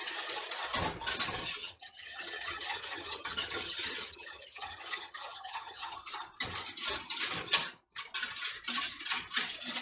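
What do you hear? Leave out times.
A wooden-handled spoon stirring sugar into crab apple juice in a stainless steel saucepan: continuous gritty scraping and swishing against the pan bottom, as the undissolved sugar grinds under the spoon.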